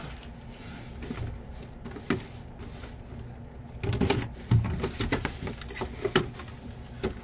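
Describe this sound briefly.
Cardboard box being handled and opened by hand: scattered knocks, taps and rustles of the box and its flaps.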